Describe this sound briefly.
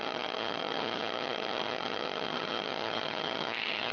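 Steady machinery hum with a constant whine. A handful of short, sharp clicks and knocks come and go as the stamping-foil roll and the metal rollers are handled.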